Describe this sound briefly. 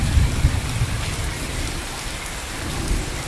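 Thunderstorm: rolling thunder rumbling again and again over steady heavy rain.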